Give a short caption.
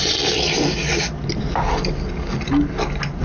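Close-up eating sounds from a bowl of jjamppong broth: small clicks of a spoon against the bowl and wet mouth sounds.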